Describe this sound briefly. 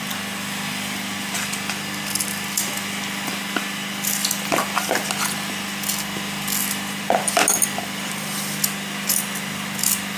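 Kitchen knife cutting pieces of firm unripe mango over a plastic bowl: irregular sharp clicks and taps as the blade cuts through and chunks drop into the bowl, over a steady low hum.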